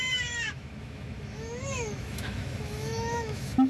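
An infant crying in a car seat inside a moving car: a long wail that breaks off less than a second in, then shorter rising-and-falling whimpering cries, over a steady road rumble. A short knock comes just before the end. The baby cries on car rides because she cannot stand them.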